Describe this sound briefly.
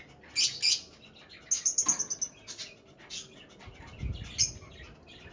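Caged kakariki (red-fronted parakeets) chattering.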